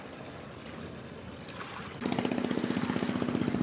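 A steady background hiss, then a little past two seconds an engine comes in suddenly and close, running with a steady low hum and a rapid, even beat.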